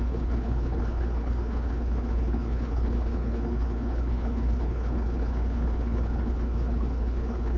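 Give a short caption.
Steady low electrical hum and fan-like whir, the background noise of the recording setup, most likely the desktop computer's fans.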